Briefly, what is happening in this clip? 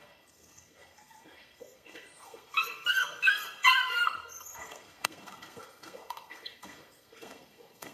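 Labrador retriever puppies yipping and whimpering.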